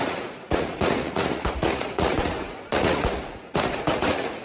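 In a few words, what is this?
firecracker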